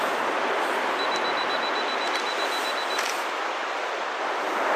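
Steady wash of surf and wind on a sandy beach with the tide coming in. About half a second in, a faint, high, broken beep runs for about two seconds, with a few faint clicks from the camera gear.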